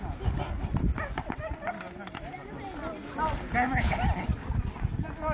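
Outdoor voices talking and calling out, several times, over scattered thuds of footsteps from players running on a dirt field.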